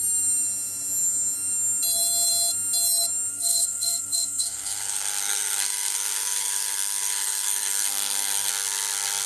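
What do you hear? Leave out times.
Small electric jeweller's power tool running steadily with a motor hum and a high whir as it works a rivet head on a silver piece.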